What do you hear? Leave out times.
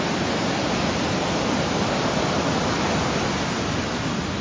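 Ocean surf: waves breaking and washing up a sandy beach, a steady rushing hiss that swells a little louder now and then.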